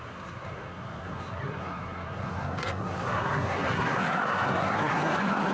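A car approaching on the road, its tyre and engine noise growing steadily louder.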